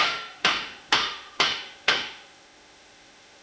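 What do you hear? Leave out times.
Hammer blows on an axe handle seated in the axe head's eye.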